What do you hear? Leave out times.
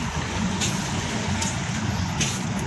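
Steady low rumble of wind and sea water around the open deck of a barge under tow by a tug.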